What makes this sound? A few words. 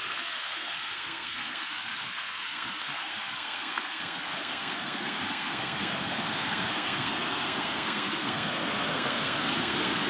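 river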